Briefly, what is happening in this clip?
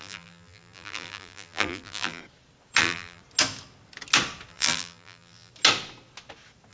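Metal clicks, clanks and rattles from work on a steel electrical breaker panel and its sheet-metal cover: a few sharp clicks first.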